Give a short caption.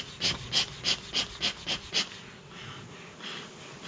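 Honeybees buzzing steadily around an open hive.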